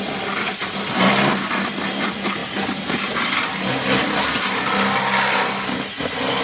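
Cordless drill running under load as its bit grinds into the metal lock of an ATM cash cassette, a steady motor hum under rough metal-cutting noise. The motor drops in pitch briefly about a second in and again around four seconds, bogging as the bit bites.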